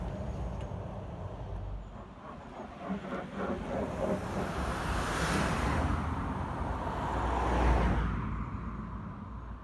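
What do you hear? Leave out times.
Articulated lorry passing close by, its deep engine and tyre rumble building to a peak and fading away.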